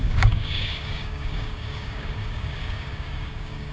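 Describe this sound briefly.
Steady low rumble of engine or machinery noise with a faint steady hum.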